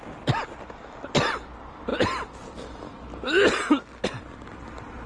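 A man coughing and clearing his throat, five or six short harsh coughs spread over about four seconds.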